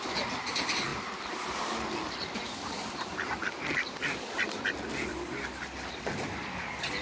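Domestic ducks calling with a quick run of about five short quacks about halfway through, the loudest near the start of the run, over a low background.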